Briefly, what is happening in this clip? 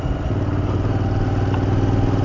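Royal Enfield Interceptor 650's 648 cc parallel-twin engine running at a steady cruising speed, with wind and road noise. The engine note eases slightly now and then.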